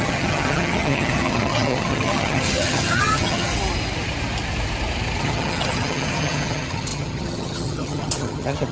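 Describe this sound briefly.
Steady low rumble of a road vehicle or traffic, with faint voices in the background.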